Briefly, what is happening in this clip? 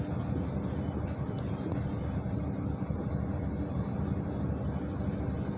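Steady engine drone and road noise heard inside a lorry's cab while it drives along a highway at speed, with a constant low hum under the rushing noise.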